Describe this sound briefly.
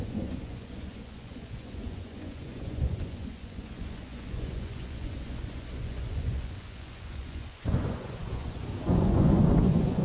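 Steady rain pouring down, with thunder rumbling underneath.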